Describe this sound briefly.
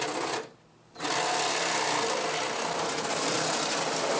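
Reciprocating saw cutting through a rectangular rain-gutter downspout: a short burst, a brief stop.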